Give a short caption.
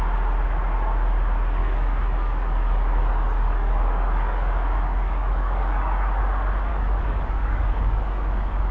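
North Eastern Railway 1903 Autocar no. 3170 running along the line as it moves away, a steady even noise with no breaks, mixed with wind rumbling on the microphone.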